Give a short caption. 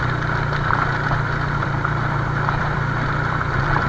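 Motorcycle engine running steadily at low road speed, its low hum stepping slightly up and down with the throttle, with scattered faint ticks over it.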